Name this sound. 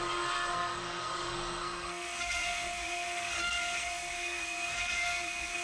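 CNC router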